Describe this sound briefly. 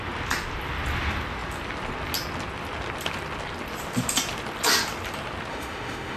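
Close-up eating sounds.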